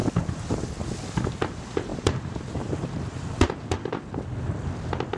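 Fireworks display: aerial shells bursting one after another in a dense run of bangs, the loudest about two-thirds of the way through.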